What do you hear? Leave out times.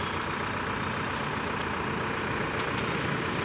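Manitou Ranger 74.5 hp backhoe loader's engine running steadily under load while its hydraulics move the loader arm, backhoe and stabilizers.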